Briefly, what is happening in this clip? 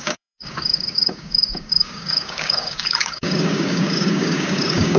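A canoe on calm water.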